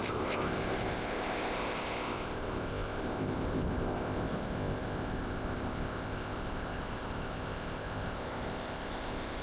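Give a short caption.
Ocean surf breaking and washing through the shallows, a steady rushing noise.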